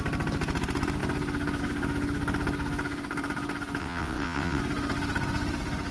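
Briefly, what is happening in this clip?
Two-wheel walking tractor's single-cylinder diesel engine running steadily under load as it drags its tiller through a flooded rice paddy, with a fast, even chugging.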